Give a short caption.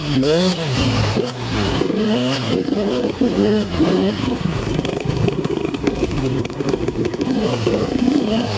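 KTM 125 SX two-stroke single-cylinder engine being ridden hard, its revs climbing and dropping again and again with throttle and gear changes, with knocks and clatter from the bike over bumps.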